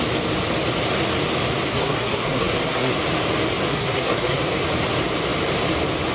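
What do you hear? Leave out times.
Minneapolis Blower Door fan, fitted with its B flow ring, running steadily and depressurizing the house for a blower door test: a loud, even rush of air with a low hum.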